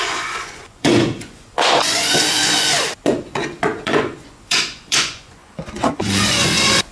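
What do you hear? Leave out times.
A corded drill-driver running in a series of short bursts, drilling into and driving screws into white chipboard furniture panels. The motor's whine rises and falls with each trigger pull, with short sharp knocks between the runs.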